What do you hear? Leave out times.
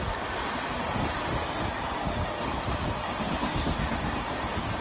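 Indian Railways locomotive air horn sounding two long blasts.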